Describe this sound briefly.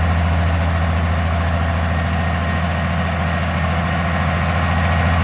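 Komatsu D58P crawler bulldozer's diesel engine running steadily under load as the blade pushes a pile of dirt, a deep hum with a thin steady whine above it.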